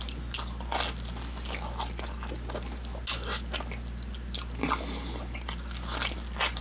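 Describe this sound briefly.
A person biting into and chewing a crisp-crusted Domino's pepperoni pan pizza, with crunches and wet mouth clicks.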